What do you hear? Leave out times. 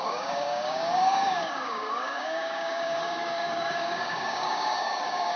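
Drive motors and gearing of a 1:8 radio-controlled PistenBully 300 Polar snow-groomer model whining as it crawls on its tracks, the pitch following the throttle.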